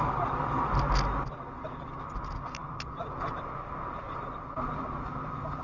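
Low, steady rumble of a car driving, which drops to a quieter hum about one and a half seconds in, with a few faint clicks.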